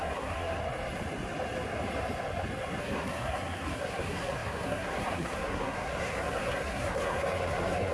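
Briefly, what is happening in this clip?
Shantui DH17C2 crawler bulldozer's diesel engine running steadily under load while it pushes soil, with the rattle of its steel tracks.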